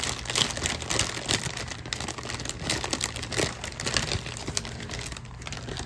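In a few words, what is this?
plastic bag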